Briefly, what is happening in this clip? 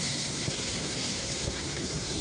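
Water splashed into a very hot black iron wok over a high gas flame, sizzling with a loud, steady hiss as it flashes to steam, over the low rumble of the burner.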